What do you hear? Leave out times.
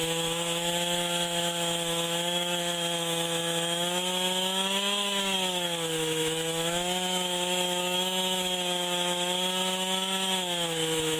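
Gas chainsaw at full throttle cutting into a large red oak log.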